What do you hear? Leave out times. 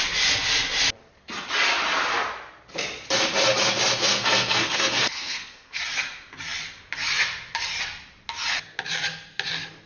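Hand rasp and file strokes scraping a beech axe handle, in several short cut-together stretches.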